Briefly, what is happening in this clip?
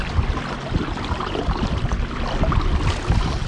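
Water lapping and splashing against a kayak's hull, with wind buffeting the microphone in low gusts.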